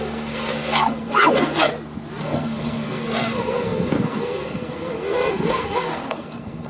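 7-inch FPV quadcopter with 2207.5 brushless motors flying, its propellers whining. Two or three sharp throttle bursts come with rising pitch about one and a half seconds in, then the pitch wavers at low throttle. The motors stop near the end.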